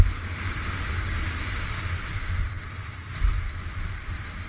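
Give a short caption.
Wind rushing over a helmet-mounted camera's microphone together with the rumble of mountain bike tyres on a dirt downhill trail, with a few knocks from bumps.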